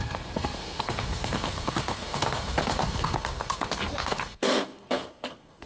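A rapid, irregular clatter of sharp knocks, with a louder short burst about four and a half seconds in.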